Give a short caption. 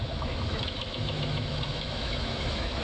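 A sludge/doom metal band playing live through a PA.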